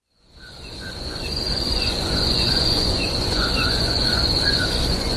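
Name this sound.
cricket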